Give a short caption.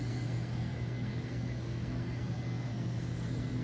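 Steady low hum of air-conditioning units, with a faint constant high whine above it.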